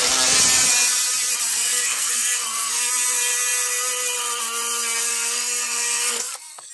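Corded oscillating multi-tool cutting into a carpet kicker's metal part, running at a steady high buzz. About two-thirds of the way through it is switched off and winds down with falling pitch.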